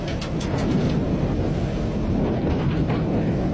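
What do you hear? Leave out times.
A patrol boat running fast through the sea: a steady rumble of engine, rushing water and wind on the microphone.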